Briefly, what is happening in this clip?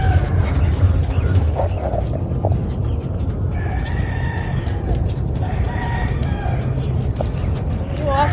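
A rooster crowing several times, each call long and slightly falling in pitch, over a steady low hum.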